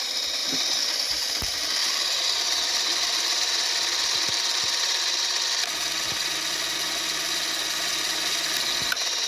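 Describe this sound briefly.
Braun Nizo 801 macro Super 8 camera's motor and film transport running with a steady mechanical whirr. It gets louder.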